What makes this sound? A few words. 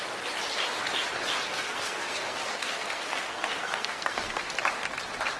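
audience applause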